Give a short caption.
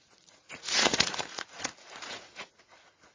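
A dachshund puppy tearing at a fabric plush toy with its teeth, ripping the cloth and pulling out the stuffing.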